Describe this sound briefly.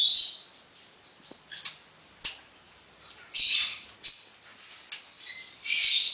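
Congo African grey parrot making a string of short, separate squawks and chirps, with sharp clicks in between.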